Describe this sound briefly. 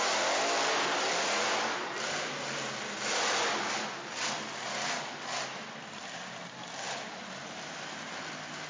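Monster truck engine revving in repeated surges.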